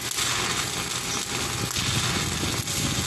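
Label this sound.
welding arc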